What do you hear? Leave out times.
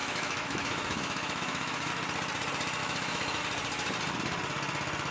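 Engine of a Miva VA13C mini excavator running steadily as the boom and arm are worked, its note shifting briefly a few times.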